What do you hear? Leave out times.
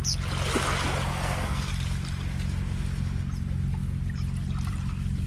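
A steady low engine hum that holds an even pitch throughout, with faint lapping of small waves at the shoreline.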